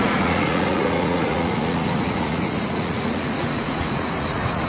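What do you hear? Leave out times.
Passing street traffic: cars going by.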